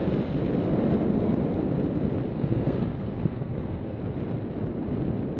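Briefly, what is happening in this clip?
Airflow buffeting the microphone of a pole-mounted camera on a tandem paraglider in flight.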